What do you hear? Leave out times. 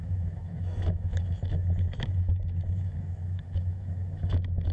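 Steady low rumble of wind and ride noise on an action camera moving along a bumpy forest dirt trail, with scattered knocks and rattles as it goes over bumps.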